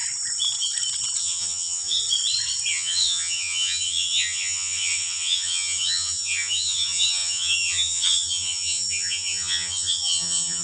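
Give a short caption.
Insects droning in a steady, high-pitched band.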